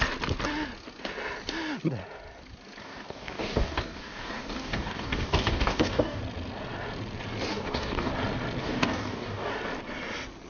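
Mountain bike ridden down a rough rocky trail: tyres rumbling over rock and dirt, and the bike rattling with sharp knocks, loudest about six seconds in.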